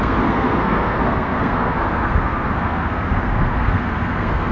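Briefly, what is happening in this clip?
Road traffic noise outdoors.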